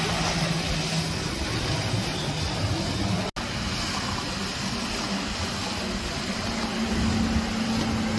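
Outboard motors of center-console boats running at speed past the camera: a steady engine drone over a rush of spray and wind. The sound drops out for a moment about three seconds in, then a second boat's engine takes over, its pitch rising a little past halfway.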